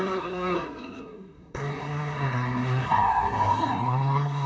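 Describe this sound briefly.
Car engine held at high revs while its tyres spin and squeal.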